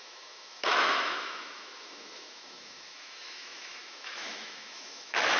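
Wooden drill rifles brought down hard in unison on a wooden gym floor: two sharp knocks, about half a second in and again near the end, each ringing on in the hall's echo.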